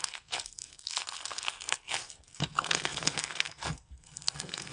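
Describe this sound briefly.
Bead-filled crunchy slime squeezed and kneaded by hand, crackling and popping densely in waves with short pauses between squeezes.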